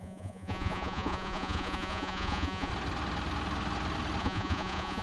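A vehicle engine running steadily, heard as an even rumble with hiss that comes in about half a second in.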